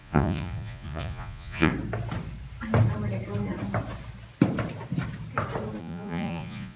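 Irregular footsteps and knocks on the stone floor of a narrow rock-cut tunnel, with indistinct voices in between.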